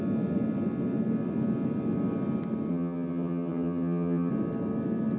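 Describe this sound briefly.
Jet airliner's turbofan engines spooling up to takeoff thrust, heard from inside the cabin beside the wing.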